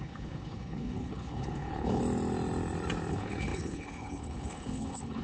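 Street traffic: motorcycles and cars passing over a steady low rumble. One engine grows louder between about two and five seconds in.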